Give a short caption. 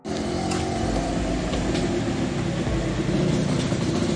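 Suzuki TS125 single-cylinder two-stroke engine revving as the trail bike pulls away, rides off and comes back, its pitch rising and falling with the throttle.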